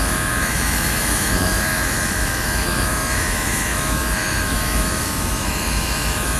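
Cordless dog grooming clippers running with a steady buzz as they shave a standard poodle's face and throat.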